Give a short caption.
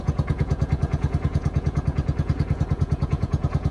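A small engine running at a steady speed with an even, unbroken throb.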